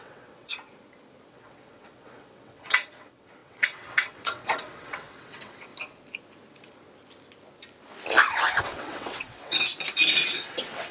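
Metal hand tools and bicycle parts clinking and knocking during work on a mountain bike's crank area: scattered light clicks at first, then a busier run of metallic clanks and rattles about eight seconds in.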